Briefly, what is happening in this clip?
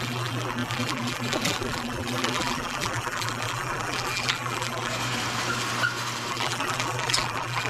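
Electric copper wire stripping machine running with a steady motor hum, with a few scattered knocks and clatter.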